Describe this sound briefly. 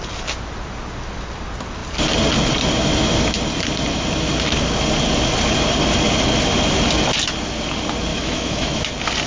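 Noodles boiling in a pan of water: a steady bubbling hiss broken by a few sharp clicks.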